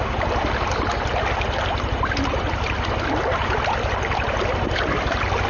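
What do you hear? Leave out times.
Water sloshing and splashing in a wide wooden gold pan (dulang) as it is swirled and dipped in shallow muddy water, washing off sediment, with scattered small clicks of grit and gravel.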